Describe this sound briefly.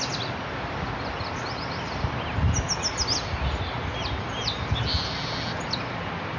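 Outdoor ambience: a steady rushing background with birds calling in short trills now and then, and a few brief low knocks late on.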